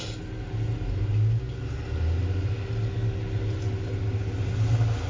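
A heavy-equipment diesel engine idling, a steady low rumble.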